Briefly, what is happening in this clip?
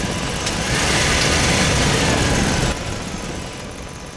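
Vehicle engine sound revving up and down in several swells, its pitch rising and falling, over a faint steady whine.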